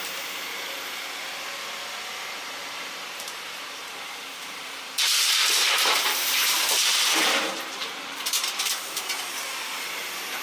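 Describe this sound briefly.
Excavator's diesel engine running steadily, with loud spells of soil and rubble pouring and clattering into the truck's bed.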